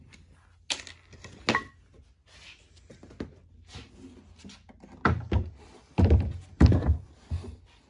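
Wooden knocks and heavy thuds as a cornhole board frame with bolted-on legs is handled and set down on a workbench: a couple of sharp knocks early, then a run of heavy low thuds around the middle and one more near the end.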